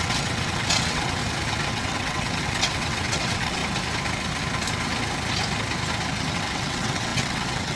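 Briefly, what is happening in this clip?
Mini excavator's diesel engine running steadily at a low throb while the arm and bucket are worked, with a few brief sharp clicks.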